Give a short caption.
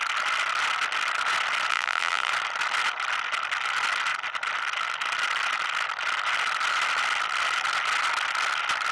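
ATV engine running steadily while riding a rough dirt trail, with rattling from the machine.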